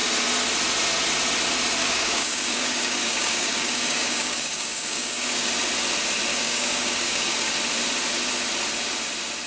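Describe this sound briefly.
Electric abrasive machine running steadily, with a workpiece rubbing against it in the cutler's trade.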